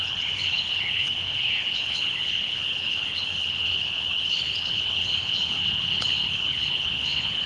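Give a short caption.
A dense chorus of spring peepers forms a continuous high-pitched ringing, with many short bird chirps scattered over it.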